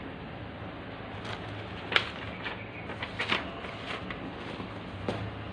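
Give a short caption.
Hands handling a white protective sheet inside a nylon laptop bag: scattered rustles and light clicks.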